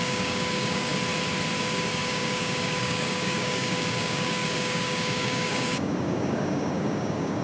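Painting robots spraying a car body, giving a steady, loud hiss with a faint steady two-note hum under it. About five and a half seconds in it cuts off abruptly to a quieter, duller steady machine hum with faint high whines.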